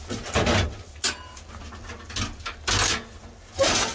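Metal knocks and scrapes as a Winnerwell Nomad View steel wood stove and its chimney pipe are shifted into place by hand. There are several separate clunks, the loudest about three seconds in and just before the end.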